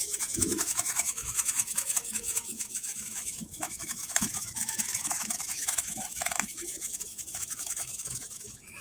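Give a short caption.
Toothbrush bristles scrubbing fast, back and forth, over a plastic model-kit part wet with denatured alcohol, lifting smudged panel-line ink.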